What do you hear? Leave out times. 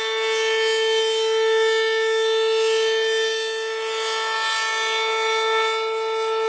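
ACA P-10 single-tone rotating electromechanical siren sounding a steady alert tone at full speed, its level slowly swelling and fading as the rotating horn sweeps past.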